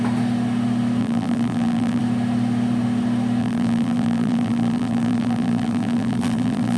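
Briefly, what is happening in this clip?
GE over-the-range microwave oven running on defrost with a steady hum.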